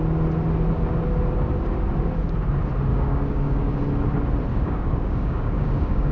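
Hyundai Veloster N's turbocharged 2.0-litre four-cylinder engine and exhaust droning at a fairly steady pitch under way at highway speed, mixed with dense road and tyre rumble, heard from inside the cabin.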